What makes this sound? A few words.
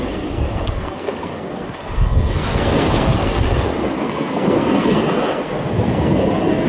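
ocean waves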